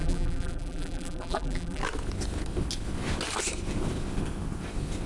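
A few light, separate clicks and knocks with some rustling, from objects being handled on a table; the sharpest knock is about three and a half seconds in.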